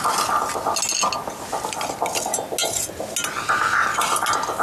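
Metal kitchen utensils clinking against a pot on the stove, with scattered sharp clicks and a short ringing clink about a second in.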